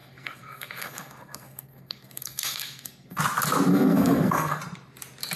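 Plastic measuring spoons clicking and a bowl of sugar being moved on a tabletop: a few short clicks, then a longer scraping rustle in the middle, with one more click near the end.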